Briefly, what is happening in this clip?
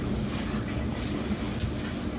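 Faux-leather moto jacket being put on and adjusted: faint scattered rustles and light clicks of its zippers and metal hardware, over a steady low hum.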